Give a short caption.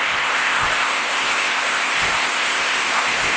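Heavy rain falling steadily on tarpaulins held overhead, a loud continuous rushing hiss.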